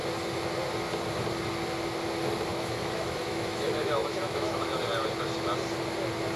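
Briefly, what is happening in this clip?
Running noise heard inside the cabin of a JR East 185 series electric train under way: a steady rumble with a constant hum.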